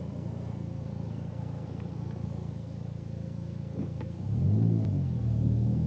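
2011 Volkswagen Jetta S 2.0-litre four-cylinder engine through a Magnaflow axle-back exhaust, heard from inside the cabin: idling steadily, then rising in pitch and getting louder as the car accelerates away about four seconds in.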